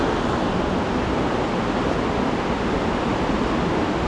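Steady rush of a mountain stream, an even noise with no distinct events.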